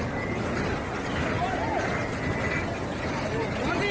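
Steady rush of floodwater flowing across a street, with faint distant voices.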